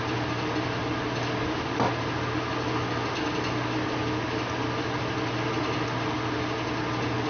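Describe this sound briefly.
Steady low workshop hum, like a fan or motor running, under a soft hiss.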